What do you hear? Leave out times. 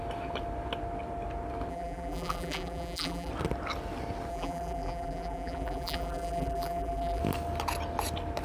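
A person chewing and biting food close to the microphone, with scattered sharp clicks and crunches, over a steady faint hum.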